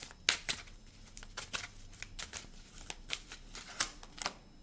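A deck of tarot cards being shuffled by hand: a run of quick, irregular card flicks and slaps that thins out near the end.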